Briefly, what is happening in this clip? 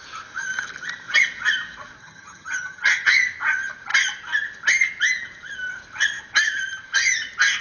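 Miniature Pinscher puppies yipping and whining, heard through a laptop's speaker.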